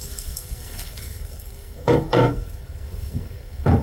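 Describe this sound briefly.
Dough ingredients being handled in a ceramic mixing bowl.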